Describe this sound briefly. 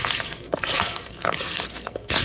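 Hands rubbing seasoning, chopped onions and bell peppers into raw beef cubes in a bowl.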